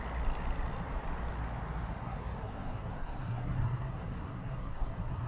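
Low rumble of passing motor-vehicle traffic, with an engine hum that holds steady for a second or so in the middle.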